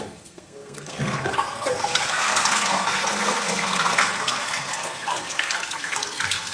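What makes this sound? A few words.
toilet cistern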